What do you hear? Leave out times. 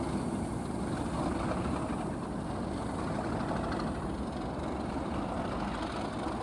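Class 37 diesel locomotives with English Electric V12 engines running past close by, hauling a snowplough train, with engine noise and wheels on the rails.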